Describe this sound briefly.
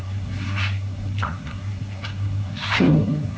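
Plywood kinetic sculpture swinging on its bearings: a few short, soft knocks and creaks from the wooden mechanism.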